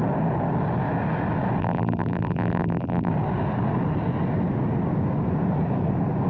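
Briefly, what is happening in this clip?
Jet noise from a formation of BAE Hawk T1 jet trainers taking off together, their Adour turbofan engines at full power.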